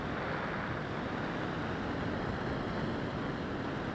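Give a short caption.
Onboard sound of an FPV Raptor model plane in flight: steady wind rush over the action camera, with the electric motor and propeller whining. The whine rises and falls in pitch a few times as the throttle changes.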